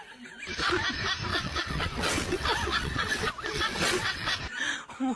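People laughing hard over a loud low rumble that cuts off abruptly about four and a half seconds in.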